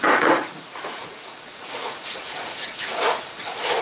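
Hand handling at a wooden table: two sharp knocks about a quarter second in as a pair of wire cutters and a grease tube are set down, then soft rubbing and light ticks as fingers work silicone grease onto a rubber motor loop.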